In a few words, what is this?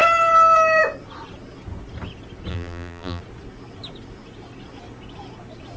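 rooster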